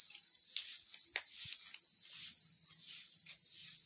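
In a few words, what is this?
broom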